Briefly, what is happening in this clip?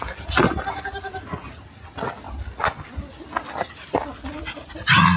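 Goats bleating: two short calls.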